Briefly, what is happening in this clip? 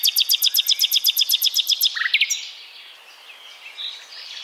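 Common nightingale singing: varied phrases of clear whistles, sliding notes and very fast rattling trills of repeated notes, with short pauses between phrases.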